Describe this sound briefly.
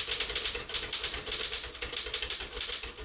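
1913 Royal No. 5 standard manual typewriter: scattered clicks while paper is fed in and the platen turned.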